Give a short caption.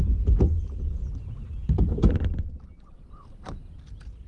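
Bass boat bow.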